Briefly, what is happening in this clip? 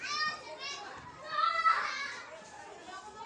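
Young children's high-pitched voices as they play.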